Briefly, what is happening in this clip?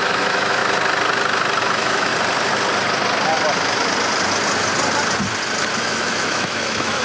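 A vehicle engine idling steadily.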